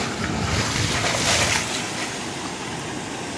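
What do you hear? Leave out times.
Ocean surf breaking and washing over the shallows, with wind buffeting the microphone.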